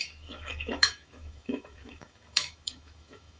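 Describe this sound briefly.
Metal spoon clinking and scraping against a ceramic plate while scooping fried rice: a few sharp clinks.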